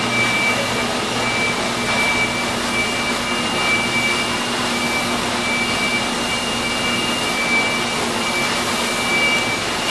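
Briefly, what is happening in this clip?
Mark Andy 830 narrow-web flexographic label press running: a steady mechanical whir of rollers and drives, with a high whine and a low hum.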